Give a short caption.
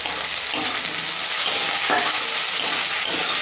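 Tomato pieces and onions sizzling in hot mustard oil in a metal kadai, with a metal spatula scraping and clicking against the pan as they are stirred.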